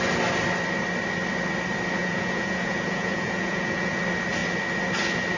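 Thread rolling machine running: a steady mechanical hum with a high, steady whine that comes in about half a second in. Two short hisses about four and a half seconds in.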